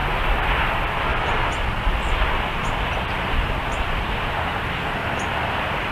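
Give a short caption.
Steady outdoor rumble and hiss.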